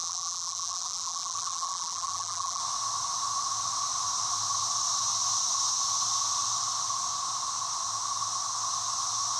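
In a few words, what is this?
cicada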